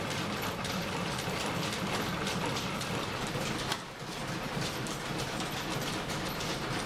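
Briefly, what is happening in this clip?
An 1884 Brown & Sharpe milling machine driven by steam-powered line shafting and belts, running as it machines a gear.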